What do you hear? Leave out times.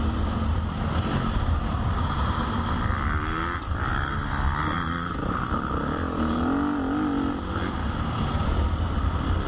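Motocross bike's single-cylinder four-stroke engine (KTM 350 SX-F) heard from onboard, its pitch rising and falling again and again as the rider opens and closes the throttle round the track, over a steady rumble of wind on the microphone.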